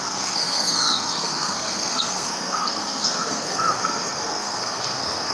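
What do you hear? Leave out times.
Steady high chirring of insects.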